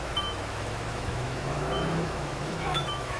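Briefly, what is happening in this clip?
Wind chimes tinkling irregularly, single light rings at several pitches scattered all through, with a low drone underneath for about the first two-thirds.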